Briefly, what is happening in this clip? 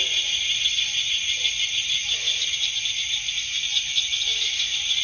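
Night chorus of insects trilling steadily in a high, fast-pulsing drone.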